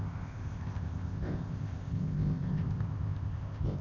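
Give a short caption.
Cars rolling slowly past at low revs, a black coupe with a large aftermarket exhaust tip and a Ford Mustang.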